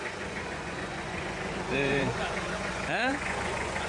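Open jeep's engine idling steadily with an even low pulse, while a short voice sound comes about two seconds in and a rising vocal call follows just after three seconds.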